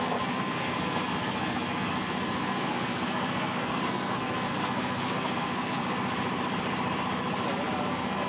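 Inboard engine of a Thai hua tong longtail boat running steadily at cruising speed, loud and close as heard from on board.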